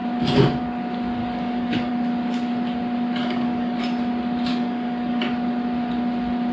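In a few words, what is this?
hammer and welder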